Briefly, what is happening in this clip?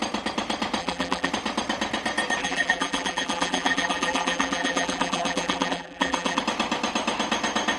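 Hyundai excavator's hydraulic rock breaker hammering into solid rock in a rapid, steady rattle of blows.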